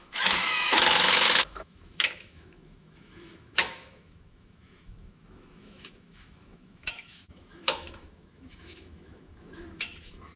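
A cordless impact gun runs briefly near the start, hammering a jake brake housing nut down onto a Caterpillar C12 cylinder head. After it come a few separate sharp metallic clicks as a torque wrench and socket are worked on the nuts.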